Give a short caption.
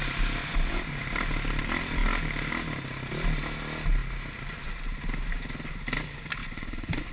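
Dirt bike engine revving up and down continuously as it is ridden hard over a rough trail.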